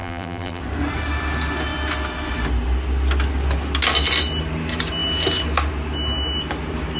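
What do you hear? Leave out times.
Railway ticket vending machine issuing a ticket.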